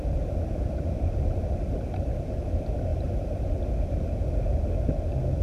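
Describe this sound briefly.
Fast river current heard underwater through a camera housing.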